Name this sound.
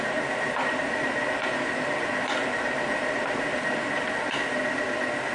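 spoon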